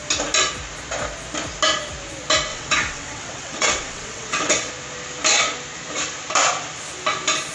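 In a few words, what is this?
stirring pot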